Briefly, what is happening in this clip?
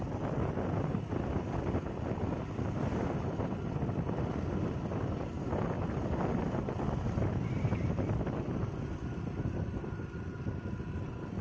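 Wind buffeting the microphone of a moving motorbike, with the bike's engine and tyres running steadily beneath it.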